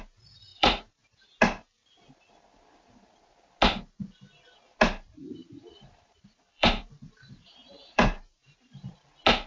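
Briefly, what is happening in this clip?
Computer mouse clicking.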